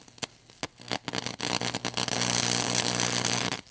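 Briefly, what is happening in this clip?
Electric arc in a homemade arc furnace over molten rock salt: a loud, crackling buzz over a steady low hum, cutting out briefly several times.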